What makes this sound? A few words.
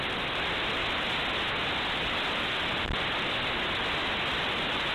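static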